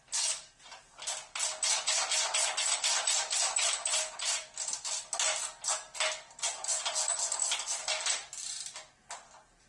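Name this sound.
ratchet wrench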